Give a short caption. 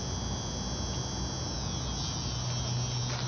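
Steady, shrill chorus of crickets or similar night insects.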